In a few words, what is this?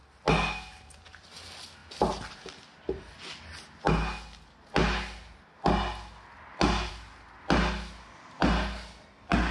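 sledgehammer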